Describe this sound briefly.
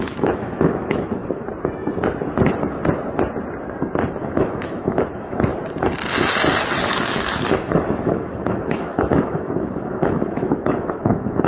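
Many fireworks and firecrackers going off together: a constant rattle of bangs and cracks.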